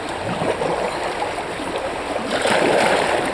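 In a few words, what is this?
river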